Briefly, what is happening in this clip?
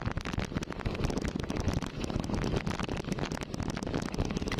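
Wind buffeting the microphone, mixed with the road noise of a bicycle climbing a steep, cracked concrete road; a dense, steady rumble with constant crackle.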